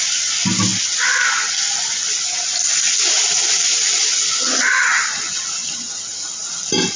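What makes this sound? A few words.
frying food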